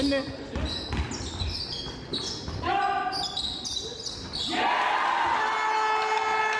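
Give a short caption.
A basketball is dribbled and bounced on a sports-hall floor during play, with voices shouting in the reverberant hall.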